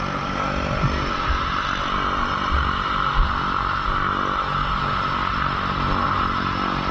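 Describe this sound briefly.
Aircraft engine running steadily, a drone with a high, even whine. It grows louder.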